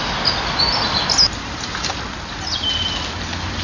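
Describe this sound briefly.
A few short bird chirps, gliding in pitch and well spaced, over a steady low outdoor rumble.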